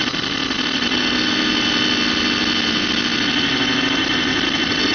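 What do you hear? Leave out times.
Video soundtrack slowed down to an extreme degree, smeared into a steady drone of many held tones that sounds like an engine hum.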